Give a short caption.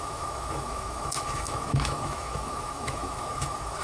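Small clicks and taps of fingers pressing a cable back into its connector on the circuit board of a Logitech Squeezebox Boom radio.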